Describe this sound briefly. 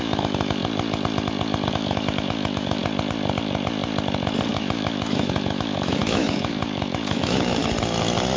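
Stihl 500i chainsaw started by its pull cord.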